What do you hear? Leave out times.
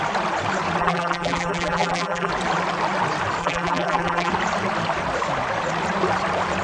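Steady flowing water, like a stream, running evenly with no breaks, over a steady low hum.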